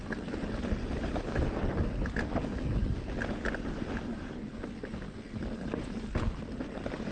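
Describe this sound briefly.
Mountain bike descending a rough enduro trail, heard from a chest-mounted action camera: wind rushing over the microphone, the bike rattling, and many short knocks as the wheels hit roots and rocks.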